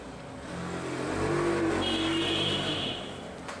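A motor vehicle passing by, its engine noise swelling up and fading away again over about three seconds.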